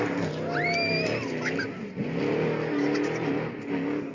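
Off-road race vehicle engine revving hard as it passes on a dirt course, its pitch rising and falling.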